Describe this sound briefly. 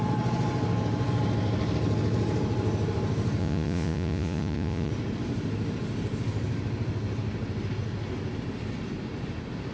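HO scale model diesel switcher locomotives running on the layout track, giving a steady mechanical running sound with a thin steady whine.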